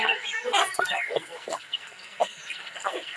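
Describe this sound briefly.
Free-range native chickens, roosters and hens, clucking in many short scattered calls as they forage, over a steady high hiss.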